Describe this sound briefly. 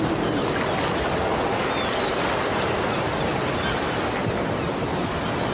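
Ocean surf ambience.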